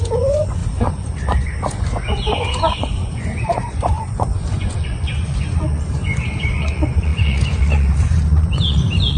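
A flock of hens clucking softly and giving short, high, rising-and-falling calls while they feed, with scattered small taps.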